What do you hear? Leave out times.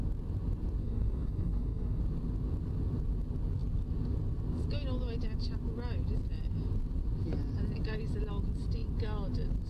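Car engine and road noise inside a moving car's cabin: a steady low rumble with a constant hum.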